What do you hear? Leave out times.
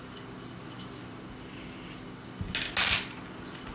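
Pencil sketching on drawing paper: soft, scratchy strokes.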